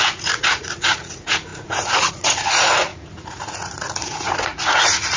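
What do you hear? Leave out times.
Small scissors cutting through folded paper: quiet runs of short snips with brief pauses between.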